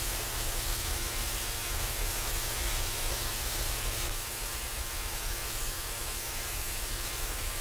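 Loud, steady static hiss over a low electrical hum: noise from a live camera's audio feed. A single click comes about four seconds in, and the noise is slightly quieter after it.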